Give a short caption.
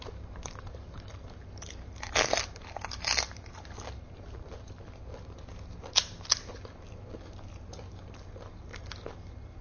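Pani puri eaten close to the microphone: the crisp, hollow puri shells, filled with spiced water, crack and crunch as they are bitten.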